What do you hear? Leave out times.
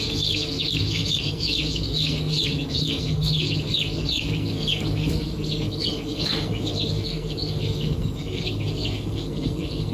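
Dozens of newly hatched domestic chicken chicks peeping continuously, many high-pitched cheeps overlapping, over a steady low hum.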